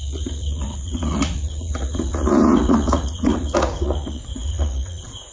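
Plastic parts knocking and rubbing as a drain pipe fitting is worked into a sealed hole in the floor of a plastic tub, loudest about halfway through, over a steady high-pitched whine and a low hum.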